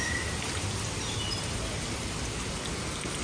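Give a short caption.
Small garden fountain: thin streams of water from a bronze statue splashing steadily into a round pool, with a few faint high chirps.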